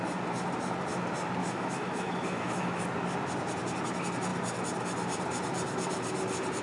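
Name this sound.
pencil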